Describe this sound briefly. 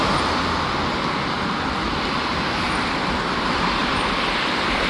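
Steady city road traffic: cars and other vehicles running past, swelling and fading slowly.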